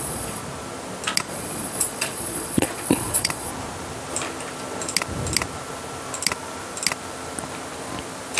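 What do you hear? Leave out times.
Computer mouse buttons clicking: faint, sharp single clicks at irregular intervals.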